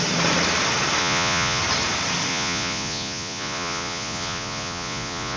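Watery small-fish curry boiling in an aluminium kadai over a clay stove, a steady hiss of boiling liquid.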